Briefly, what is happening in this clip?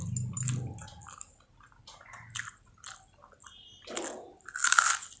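Close-up mouth sounds of a person eating.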